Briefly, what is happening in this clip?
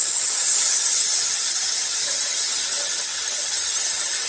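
Steam tank locomotive standing with steam hissing steadily from it, a loud even hiss with a thin high whistling tone on top.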